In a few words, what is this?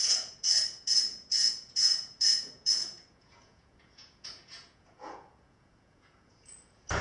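ratchet wrench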